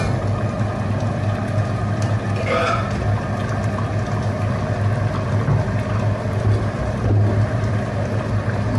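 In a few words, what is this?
spoon on pot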